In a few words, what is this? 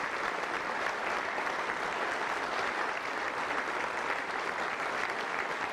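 audience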